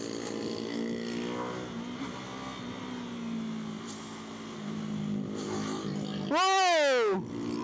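Motorcycle engine running at a fairly steady speed. About six seconds in comes a loud shouted "whoa!", rising then falling in pitch.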